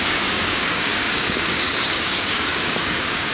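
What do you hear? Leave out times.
Outdoor countryside ambience: a steady rustling hiss of wind in grass and trees, with a few short bird chirps scattered through.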